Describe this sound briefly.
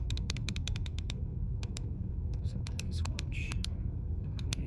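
Runs of quick clicks from the buttons of a Baofeng UV-5R handheld radio's keypad, pressed over and over to step through its menu, with short pauses between runs, over a steady low hum.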